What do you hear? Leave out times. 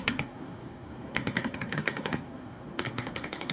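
Typing on a FEKER K75 mechanical keyboard with factory-lubed Corgi linear switches and PBT keycaps: a fast, continuous clatter of keystrokes.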